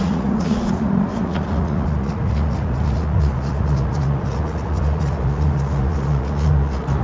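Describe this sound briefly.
Gloved hand rubbing and brushing black gel stain onto a carved Monterey cypress wood stand: soft, irregular scratchy strokes over a steady low hum.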